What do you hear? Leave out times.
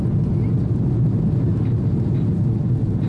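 Steady low rumble of an Airbus A330's engines and rushing air heard inside the passenger cabin as the airliner climbs after takeoff.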